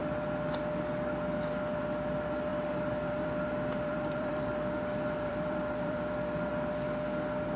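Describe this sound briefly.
A carving knife paring chips from a wooden figure, heard as a few faint scattered clicks over a steady hum with a constant mid-pitched tone.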